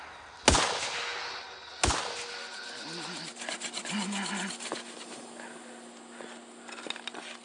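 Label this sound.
gunshot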